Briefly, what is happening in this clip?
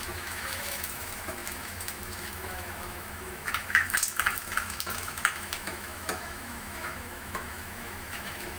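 Dried rice-wafer pitha deep-frying in very hot oil, a steady sizzle.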